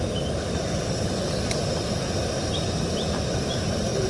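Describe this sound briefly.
Portable gas canister stove burning steadily under a pot of soup at the boil: an even, low roar of flame and simmering.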